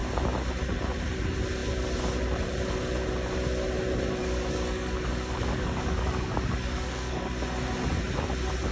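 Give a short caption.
Mercury 60 outboard motor running steadily at speed while towing a banana boat, mixed with wind buffeting the microphone and rushing water from the wake.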